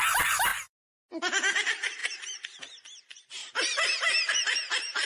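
A man laughing hard in quick repeated bursts, an edited-in laugh clip. It comes in three bouts, broken by short silences about half a second in and near three and a half seconds in.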